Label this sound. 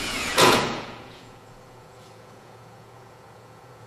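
power tool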